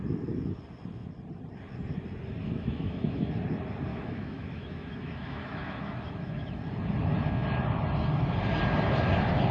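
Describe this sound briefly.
Boeing 737-800 jet engines (CFM56-7B turbofans) on landing approach, getting much louder as the airliner comes in low and passes close. The pitch drops as it goes by, and the engines keep running loudly as it touches down and rolls along the runway.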